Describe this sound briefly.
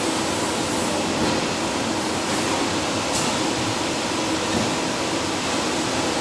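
Cross shaft mechanical power press running, with a steady machine hum from its drive.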